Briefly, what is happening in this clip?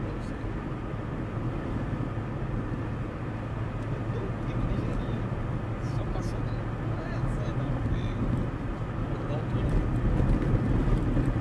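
Car engine and tyre noise heard inside the cabin while driving on an asphalt road.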